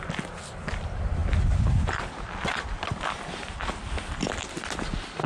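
Footsteps through dry grass and brush, with irregular sharp snaps and crackles of stems and twigs underfoot.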